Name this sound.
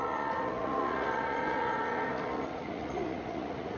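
model train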